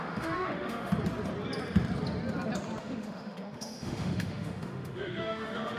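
Basketball being dribbled on a hardwood gym floor, a few sharp bounces with the loudest about one and a half seconds in, under indistinct chatter of players and spectators.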